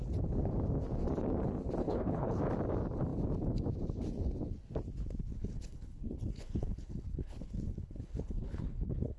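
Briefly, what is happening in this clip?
Loud, gusty wind buffeting the phone's microphone, with crunching footsteps on snow and rock under it.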